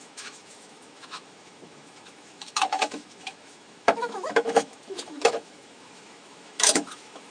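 Steel kitchen utensils clinking and clattering: a kettle lid and steel pots being handled beside a gas stove. Scattered clinks with a brief ringing come about two and a half seconds in and again a second later, and one sharp clank comes near the end.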